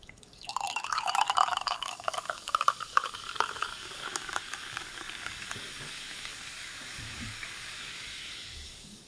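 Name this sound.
soda fizz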